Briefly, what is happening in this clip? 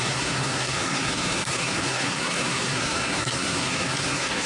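Foil masala sachet crinkling and clicking in the hands as thick paste is squeezed out of it onto raw chicken, over a steady low hum.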